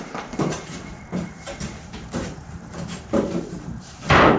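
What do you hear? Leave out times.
Wooden knocks and bangs as things are handled and set down on a wooden shelving unit: a scatter of light knocks.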